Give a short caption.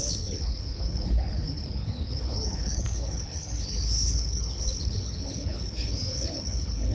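Small birds chirping.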